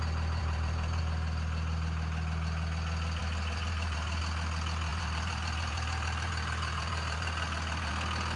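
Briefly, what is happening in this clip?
1999 Dodge Ram 3500's 5.9L Cummins turbo-diesel inline-six idling steadily through its Banks exhaust.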